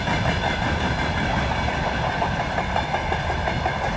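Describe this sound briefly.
Freight train of covered grain hopper wagons rolling past close by: a steady rumble and clatter of wheels on the rails, with a few steady high-pitched tones over it.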